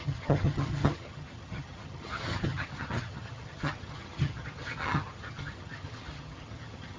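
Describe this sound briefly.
A Belgian Tervuren dog and a puppy play-wrestling: faint scuffles and soft thumps of paws and bodies on the floor, coming in scattered bursts a few times.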